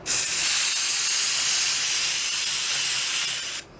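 Compressed-air blow gun hissing in one long blast that begins a moment in and cuts off sharply near the end. The air is driving wood glue into a crack in the drum shell.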